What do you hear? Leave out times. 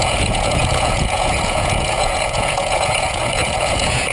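Steady wind rush and tyre rumble on a GoPro camera riding along on a cyclocross bike racing over dirt and grass.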